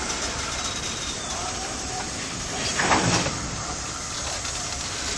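Railway flat wagon of a maintenance train rolling slowly over yard track, a steady low rumble of wheels on rail with one louder clunk about three seconds in.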